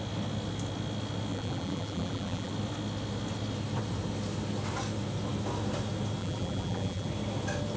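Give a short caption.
Live-fish holding tank running: steady water flow with the low hum of its circulation pump.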